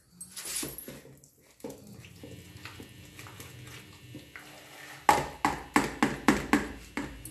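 Long wooden pestle grinding soaked rice for dosa batter in a steel pot, with scraping and light knocks. A little past halfway comes a quick run of about seven sharp knocks of wood against steel.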